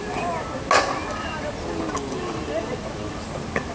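Softball bat hitting a slowpitch softball: a single sharp, loud crack with a short ring, about a second in. Faint voices in the background, and a much fainter click near the end.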